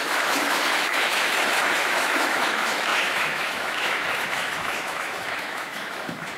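Audience applauding, loudest at first and then slowly dying away.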